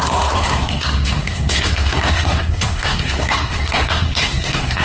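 A metal spoon beating an egg mixture in a plastic bowl: quick, irregular clicks and scrapes of the spoon against the bowl, over a low steady hum.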